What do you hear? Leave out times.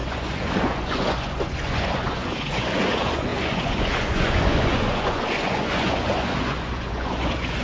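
Sea water rushing and splashing past a motoring sailboat's hull at the bow wave, with wind buffeting the microphone and the boat's engine humming steadily underneath.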